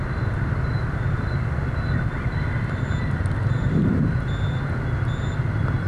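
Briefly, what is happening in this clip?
Steady hum of dense motorbike traffic heard from a moving motorbike: engines and road noise.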